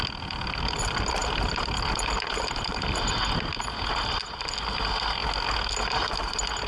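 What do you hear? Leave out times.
Mountain bike ridden over a rough, rocky dirt trail, heard from a camera mounted on the rider: wind buffeting the microphone with a steady rumble, and tyres on dirt and rock with a constant rapid rattle and clatter of the bike over the stones.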